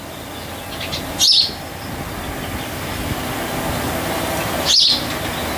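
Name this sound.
bird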